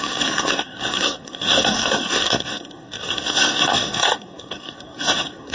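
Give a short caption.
Clear plastic wrap crinkling in irregular bursts as it is pulled off small metal parts, with a few sharp clicks among the rustling.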